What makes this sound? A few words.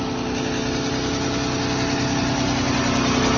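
pump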